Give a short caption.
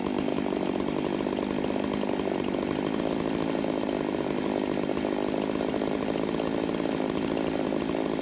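Stihl MS880 and MS660 chainsaws driving a double-ended chainsaw mill through a large oak log.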